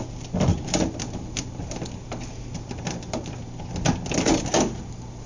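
Irregular small clicks and taps as fingers handle the wiring and parts inside the plastic hull of an NQD PX-16 RC catamaran, over a steady low hum.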